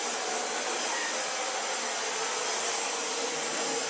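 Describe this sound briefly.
Dyson DC40 Animal upright ball vacuum cleaner running steadily, an even rushing noise with a steady whine over it.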